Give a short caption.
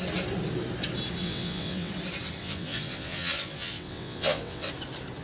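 Clinks and scrapes of a motorcycle cylinder head being worked on in a steel basin of petrol, the metal basin ringing briefly several times.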